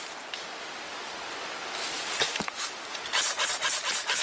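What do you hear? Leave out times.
Close rustling and scuffing of clothing and gear against the microphone.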